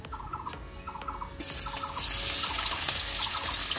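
Prawns rubbed with turmeric and salt go into hot mustard oil in a kadai about one and a half seconds in, setting off a steady sizzle of frying. Throughout, a bird gives a short repeated call about every half second.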